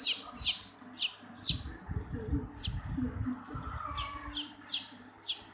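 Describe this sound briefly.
A chicken chick held in the hand peeping loudly.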